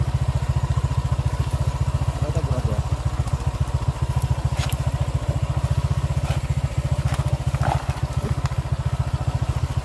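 Motorcycle engine running steadily, its firing heard as an even low pulsing, with a few sharp clicks about halfway through.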